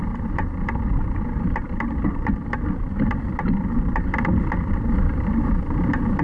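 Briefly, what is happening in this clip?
Bicycle on a leaf-covered dirt trail, heard from a camera mounted on the bike.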